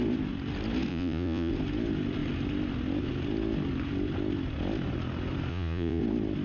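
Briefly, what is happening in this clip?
Off-road vehicle engine running and revving up and down while riding, its pitch rising and falling repeatedly.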